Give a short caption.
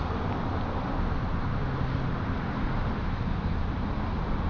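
Steady road traffic noise, a continuous deep hum with hiss on top and no distinct events.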